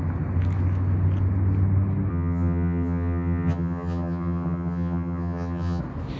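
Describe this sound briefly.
Low outdoor rumble of a motor vehicle engine over background traffic noise.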